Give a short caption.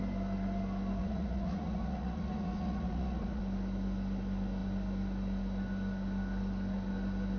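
Steady low mechanical hum that does not change.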